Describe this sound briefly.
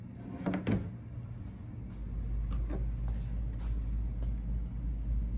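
Plastic third brake light housings knocked and handled.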